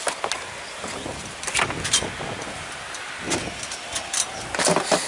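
Handling noise of a hand-held camera being moved about: scattered clicks and knocks, the loudest a little over four and a half seconds in.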